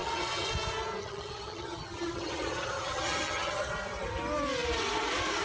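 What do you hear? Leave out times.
Two small FPV racing quadcopters flying at once, one of them with Emax RS2205 brushless motors.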